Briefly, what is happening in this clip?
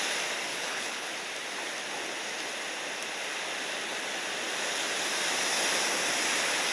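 Ocean surf.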